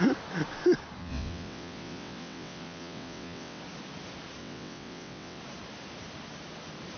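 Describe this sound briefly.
An insect chirping in a fast, even, high-pitched pulse over a steady rush of running water.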